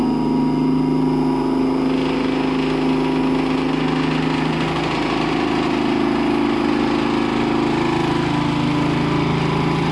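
Rousselet Robatel DRC50 vertical decanter centrifuge, its stainless bowl belt-driven by a 7.5 hp electric motor, running up to speed on a variable frequency drive ramp at around three quarters of its 1750 RPM target. It makes a steady mechanical hum with several droning tones that shift about halfway through and again near the end.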